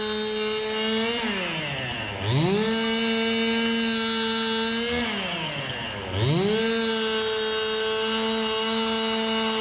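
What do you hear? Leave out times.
Two-stroke chainsaw revved in bursts.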